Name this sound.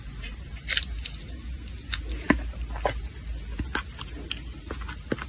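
nail tools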